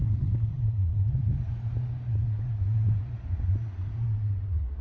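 Ford F-150 pickup's engine running steadily at low revs as the truck crawls past over a dirt trail, a low rumble with small dips in pitch.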